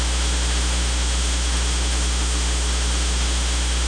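Loud, steady electrical hum with a low fundamental and a row of evenly spaced overtones, unchanging throughout.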